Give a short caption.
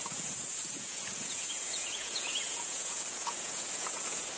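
Steady high-pitched drone of a late-summer insect chorus, with a few faint short chirps now and then and occasional soft low knocks.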